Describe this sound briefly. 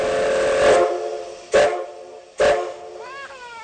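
C11 steam locomotive's whistle sounding a chord.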